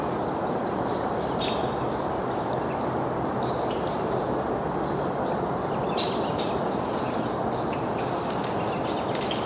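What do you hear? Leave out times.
Creek water running steadily.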